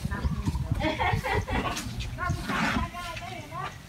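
Voices talking at a distance, indistinct, with irregular low rumbling from wind on the microphone.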